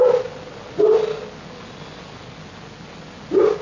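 A dog barking: three short barks, two about a second apart at the start and a third near the end.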